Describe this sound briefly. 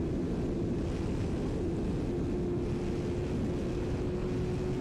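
Kawasaki ZX-9R inline-four sportbike engine pulling at steady high revs at speed, its note holding nearly level and creeping slightly higher, with heavy wind rush on the microphone.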